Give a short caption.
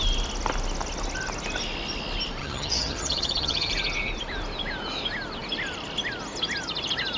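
Several songbirds singing at once: rapid high trills and buzzy notes overlap with short down-slurred whistles.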